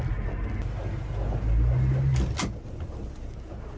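Boat engine revving up as the throttle is pushed forward to get under way, loudest about halfway through, with two sharp clicks just after the rise; then the engine settles lower under wind and water noise.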